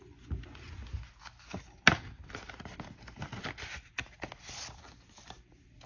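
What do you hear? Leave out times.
Paper banknotes and envelopes being handled and counted by hand, in uneven spells of rustling and crinkling with scattered taps.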